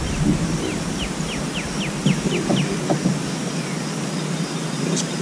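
A bird calling in a quick series of about eight short, high, falling notes, about three a second, which stop about three seconds in.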